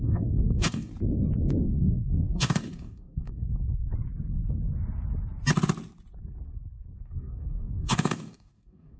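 A 7.62x51mm HK91 rifle converted to an HK21-pattern belt-fed machine gun firing four brief, sharp reports, spaced about two to three seconds apart. A steady low rumble runs underneath.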